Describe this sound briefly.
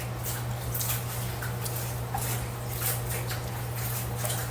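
Close-up eating sounds of someone chewing boiled yam and peeling its skin with her fingers: scattered soft clicks and smacks over a steady low hum.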